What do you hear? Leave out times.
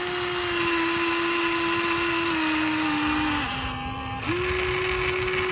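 Electric motors of a Huina RC excavator whining steadily as its arm, bucket and turntable move.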